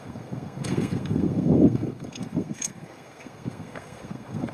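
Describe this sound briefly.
Galvanized hardware cloth and wire panels being handled and shaped by hand.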